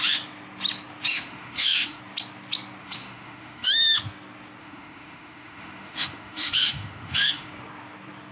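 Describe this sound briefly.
Male brown-throated sunbird (kolibri kelapa) calling while held on a hand.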